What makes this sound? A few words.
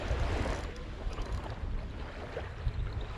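waves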